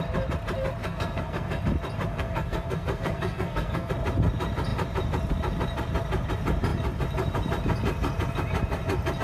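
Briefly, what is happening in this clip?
150 HP Case steam traction engine working hard under the load of a 44-bottom plow, its exhaust beating in a steady rapid rhythm. The sound grows louder as the engine draws close.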